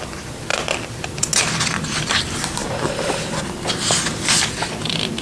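Pages of a hardcover book being turned by hand: faint paper rustling with a few soft clicks.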